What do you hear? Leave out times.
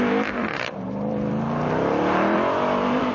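Supercharged 6.2-litre V8 of a 2021 Ram 1500 TRX revving hard over and over, its pitch swinging up and down as the truck spins donuts on loose dirt.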